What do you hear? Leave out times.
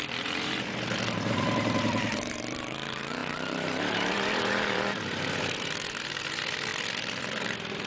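Modified racing lawn mower engine running hard.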